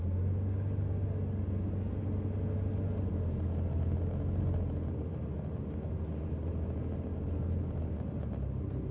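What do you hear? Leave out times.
Caterpillar C13 diesel engine of an MCI D4500CL coach, heard from on board.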